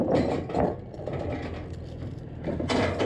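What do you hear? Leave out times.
Steel load chains clanking and rattling against pallets and a wooden trailer deck as lever load binders are released and the chains are pulled off, in irregular separate clanks.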